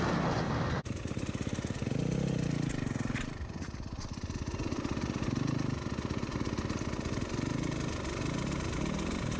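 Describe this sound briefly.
Single-cylinder four-stroke dirt bike engine, a new 2021 Husqvarna FX350 on its break-in ride, revving up and down as it is ridden, with the engine note rising and falling all the way through.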